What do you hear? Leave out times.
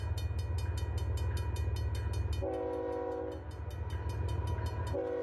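Air horn of a CN GE ES44AC diesel locomotive leading a freight train, sounding the grade-crossing signal: two long blasts, a short one and a final long one, the warning for a road crossing ahead. Under it the approaching diesels give a steady low rumble.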